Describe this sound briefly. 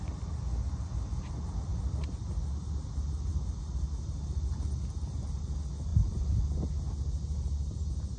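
Steady outdoor insect chorus over a low rumble.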